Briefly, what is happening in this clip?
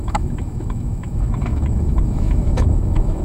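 Road and engine noise inside a moving car, picked up by a windshield dash cam, with scattered light ticks and a faint steady high whine.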